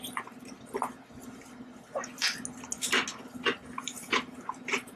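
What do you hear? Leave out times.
Close-miked chewing and mouth sounds of someone eating a soft chocolate cake snack: many short wet smacks and clicks over a steady low hum.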